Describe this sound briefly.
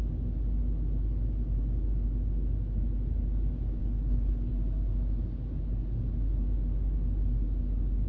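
Steady low rumble of a car driving on a wet motorway, heard inside the cabin: tyre and engine noise with a faint steady hum.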